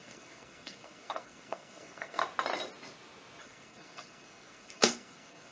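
Scattered light metallic clinks and taps of hardware being handled while a cylinder head is fitted onto its studs, with a cluster of clicks around the middle and one sharp, louder clank about four and a half seconds in.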